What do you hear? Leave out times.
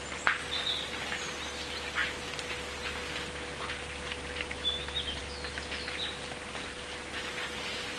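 Rain dripping and pattering on a wet path.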